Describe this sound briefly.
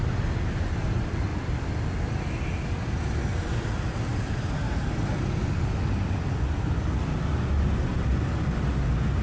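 City street traffic.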